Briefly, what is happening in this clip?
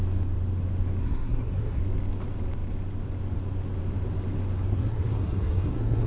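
Snowcat's diesel engine running steadily, a deep drone heard from inside the cab as the machine pushes snow with its front blade.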